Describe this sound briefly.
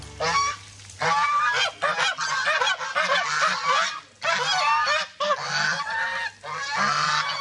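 Domestic geese honking loudly, many calls overlapping in repeated bursts, with brief lulls between them.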